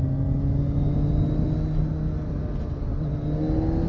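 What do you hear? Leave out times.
Kawasaki Z1000SX's inline-four engine heard from the rider's seat while riding.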